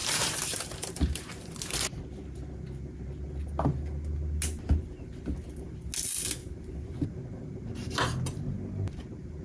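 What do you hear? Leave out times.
Plastic bread bags crinkling and rustling as bread slices are handled and packed.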